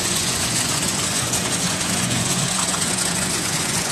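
Steady rush of water running through a water filter's pipes and out of its drain during backwashing, with a low steady hum underneath.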